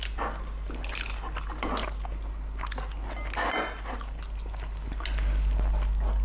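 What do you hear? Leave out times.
Close-miked eating sounds.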